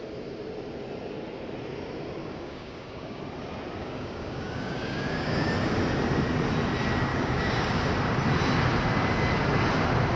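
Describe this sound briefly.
Jet engines of a Boeing 767.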